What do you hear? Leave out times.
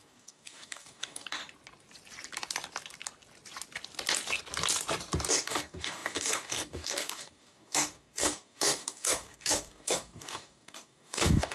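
White slime squeezed, poked and stretched by hand, giving a series of sharp clicking pops, some in quick runs, with two longer stretches of dense crackling.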